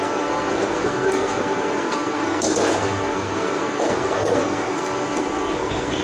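Steady kitchen hum with a few sharp metal knocks of utensils and cookware being handled, about two seconds in and twice more a couple of seconds later. Near the end come four short, high beeps.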